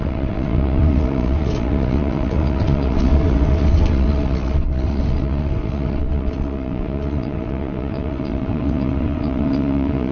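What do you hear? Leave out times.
Hydraulic excavator's diesel engine running steadily under load as it digs and dumps soil, a heavy low rumble with a steady tone above it and a few scattered clicks and knocks.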